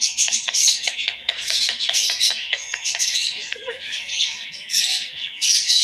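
Rose-ringed parakeet nibbling and crinkling a paper banknote with its beak: a quick run of sharp crackles and rustles that thins out after about three and a half seconds into softer rustling.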